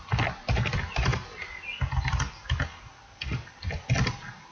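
Computer keyboard typing in quick bursts of keystrokes with short pauses between them.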